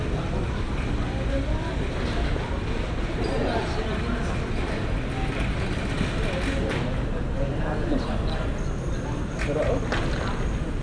Berlin: Vermessungspunkt Friedelstraße / Maybachufer - Klangvermessung Kreuzkölln ::: 23.07.2013 ::: 01:52